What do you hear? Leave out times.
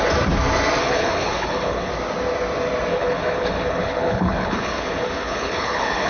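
A door latch clicks and the door knocks several times.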